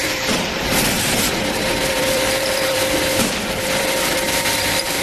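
Automatic bottle labeling machine running: a steady mechanical hum with a constant motor whine as the conveyor carries bottles past the labeling head, with a few faint knocks.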